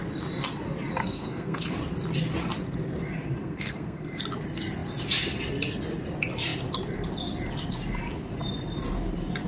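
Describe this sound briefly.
A person chewing a mouthful of rice and curry close to the microphone, with irregular wet clicks and smacks of the mouth.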